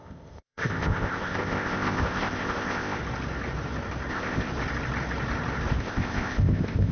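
6.5-litre V8 diesel engine of a 1998 GMC Sierra 3500HD idling steadily. It comes in abruptly about half a second in, after a moment of faint wind.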